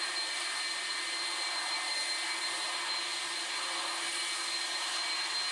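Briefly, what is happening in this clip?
Jet engines of a departing Boeing airliner running at high power: a loud, steady rush of noise with a high, steady whine over it.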